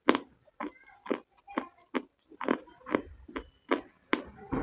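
Wet mouth sounds of close-up eating: chewing with sharp lip smacks and tongue clicks, about three a second.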